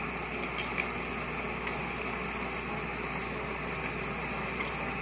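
Excavator engine running steadily with a constant low hum.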